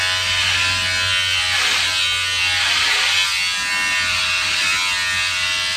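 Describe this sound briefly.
Cordless electric hair clippers buzzing steadily as they cut through hair. The motor seems to die a bit whenever the blade touches the hair, which she suspects means it needs charging.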